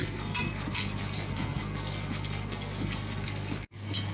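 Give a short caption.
Ruston Proctor portable steam engine running steadily, driving a cast-iron bandsaw through a long flat belt.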